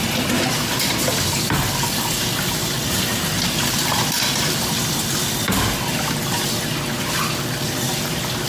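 Donuts deep-frying in a skillet of hot oil, a steady bubbling sizzle, with two sharp pops about one and a half and five and a half seconds in.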